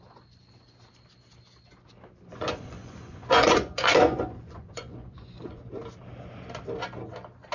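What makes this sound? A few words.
bolts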